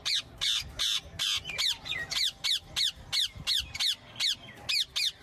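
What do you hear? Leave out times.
A flock of small green parakeets squawking.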